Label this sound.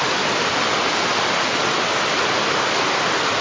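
running water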